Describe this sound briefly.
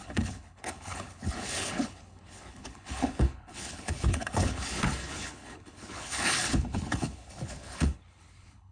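Corrugated cardboard shipping box being opened and handled: flaps pulled back and cardboard rubbing and scraping on cardboard and on a wooden countertop, with irregular knocks and clicks.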